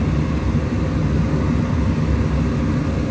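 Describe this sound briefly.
A steady, loud, low mechanical drone, with mushrooms and chicken frying in a pan as they are stirred with a metal spoon and a wooden spatula.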